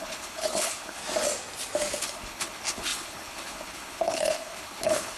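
Dobermann puppy gnawing on a bone: irregular short crunches and scrapes. The loudest come about four seconds in and a second later.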